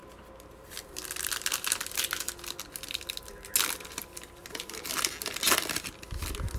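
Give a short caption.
Foil wrapper of a 2020 Mosaic football card pack being torn open and crinkled by hand.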